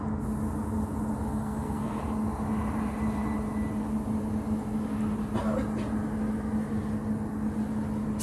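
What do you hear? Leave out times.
A steady mechanical hum, one constant droning tone over a low, even rumble, with a few faint sharp ticks.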